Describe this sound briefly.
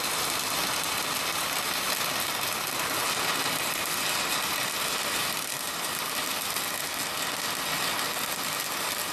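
Stick (MMA) welding arc crackling steadily as a coated electrode burns along a 5 mm steel plate, powered by a Parweld XTM 221Di inverter welder.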